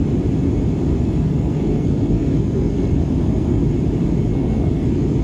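Jet airliner cabin noise in flight: a steady, even drone of engines and rushing air heard inside the cabin, heaviest in the low end.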